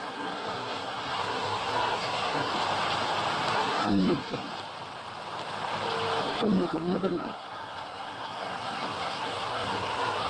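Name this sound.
thunderstorm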